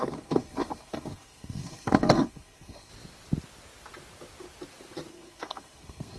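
A white molded plastic cover, with a flexible ribbed hose attached, being handled and lifted out of a compartment: scattered knocks, scrapes and rustles of plastic, loudest in a cluster about one and a half seconds in.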